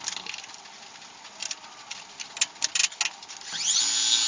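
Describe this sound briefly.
Milling machine spindle running with a fly cutter taking a facing cut across a bronze casting: a steady high whine with the scrape of the cut, after a few light clicks of handling.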